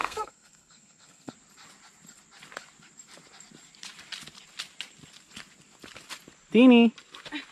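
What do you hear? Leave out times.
Footsteps crunching through leaf litter and twigs on a forest floor, a scatter of small clicks and snaps.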